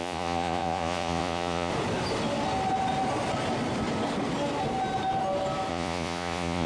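Freight train of container flat wagons rolling past close by, a loud steady rumble and rattle of wheels on rail. Short squealing tones from the wheels recur every two seconds or so.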